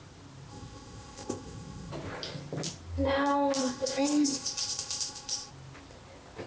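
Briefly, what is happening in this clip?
Light clicks and taps of hands handling pieces on a gaming table.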